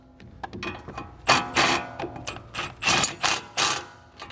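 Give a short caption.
Milwaukee FUEL cordless impact wrench running in several short bursts to run in and seat the E18 Torx brake caliper carrier bolts.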